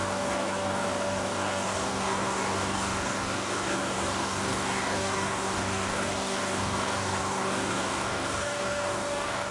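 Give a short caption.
A Kohler-engined Inferno carpet-cleaning truckmount running steadily.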